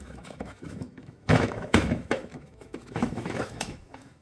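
Hard plastic toolbox being handled and opened: latches clicking and the lid and body knocking, with two louder plastic thunks about a second and a half and two seconds in.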